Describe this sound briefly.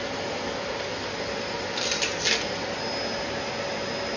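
Bosch bagless canister vacuum cleaner running steadily.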